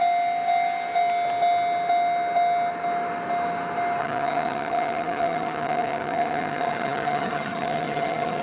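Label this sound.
level crossing bell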